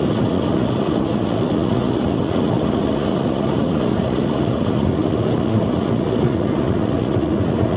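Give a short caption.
Cabin noise of a BMW 130i driving fast: the 3.0-litre straight-six engine pulling under load, with steady road and wind noise.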